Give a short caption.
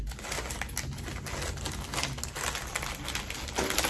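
Small clear plastic bag crinkling as it is handled, in a run of short, irregular rustles and crackles.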